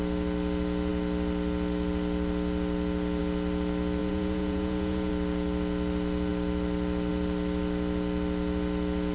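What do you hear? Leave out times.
Steady electrical hum with a faint hiss, unchanging throughout.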